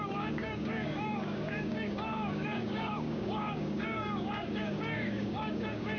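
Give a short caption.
Steady loud drone of a C-47 Dakota's twin radial engines heard inside the cabin, with the open jump door letting in air noise.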